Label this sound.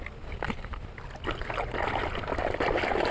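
water splashing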